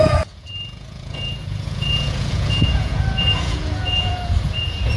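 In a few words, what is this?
reversing alarm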